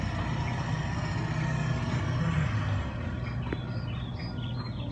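Steady low engine rumble, like a small vehicle running, a little louder in the first half.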